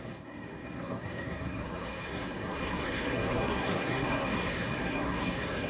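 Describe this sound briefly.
Grade crossing bell ringing while an approaching freight train's diesel locomotive sounds its horn in the crossing pattern: two long blasts, a short one and a final long one.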